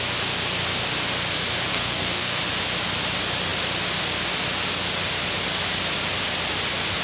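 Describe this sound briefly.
Steady hiss from an old videotape transfer, strongest in the highs, with a faint low hum underneath.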